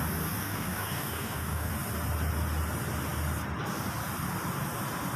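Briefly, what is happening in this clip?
Air-powered gravity-feed paint spray gun hissing steadily as it sprays paint onto a car's front bumper and fender.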